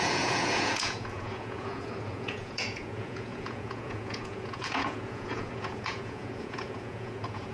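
Dremel Versa Flame butane torch hissing steadily while shrinking heat-shrink tubing, cut off with a sharp click about a second in. After that, a few scattered light clicks and taps as the wires and connectors are handled.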